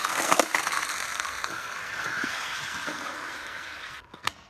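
Skateboard wheels rolling over smooth concrete, a steady rolling hiss with a few sharp clacks about half a second in. The rolling stops about four seconds in, followed by a few sharp clacks.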